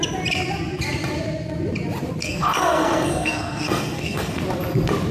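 Badminton rally: several sharp racket hits on the shuttlecock, with shoes squeaking on the court floor. A loud shout about two and a half seconds in is the loudest sound.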